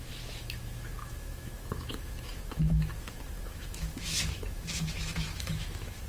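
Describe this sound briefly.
Someone eating soft strawberry gelatin from a plastic cup: scattered wet mouth and lip smacks, with small clicks and scrapes of a spoon against the cup.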